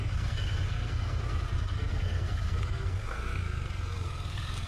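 Royal Enfield Interceptor 650's parallel-twin engine idling steadily under the rider.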